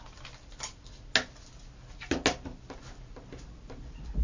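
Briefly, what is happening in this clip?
Cordless drill spinning an ice auger through a right-angle gearhead salvaged from an angle grinder, running with a steady high whine.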